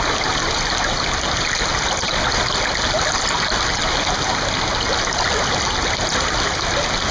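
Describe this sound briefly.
Small stream running over rocks, a faint steady trickle of water.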